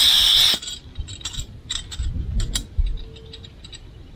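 A short hiss lasting under a second at the start, then scattered small clicks and ticks of a small hand-held metal mechanism being twisted and worked.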